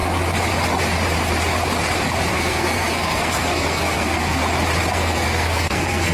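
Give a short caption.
Steady rushing of a stream, with a constant low hum underneath.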